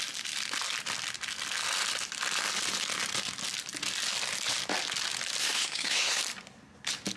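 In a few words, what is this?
plastic bag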